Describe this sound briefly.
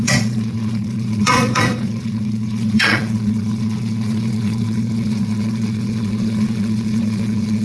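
Shrimp, bell pepper and onion frying in butter in a stainless steel pan, sizzling steadily.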